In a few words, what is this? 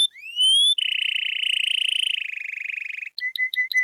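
sound effect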